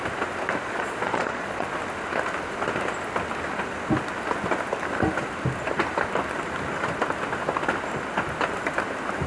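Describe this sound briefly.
Rain pattering steadily, with many scattered drips.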